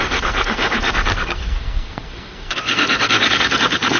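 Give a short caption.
A hand saw cutting through a wooden sapling pole, with fast back-and-forth strokes. It saws in two bouts.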